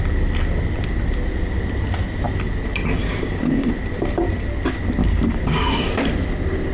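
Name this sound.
chewing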